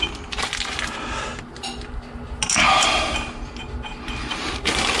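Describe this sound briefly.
A small plastic zip bag of bolts crinkling in the hand, in scattered bursts, along with light handling of the bolts as they are spun by hand into the ring gear on a differential carrier.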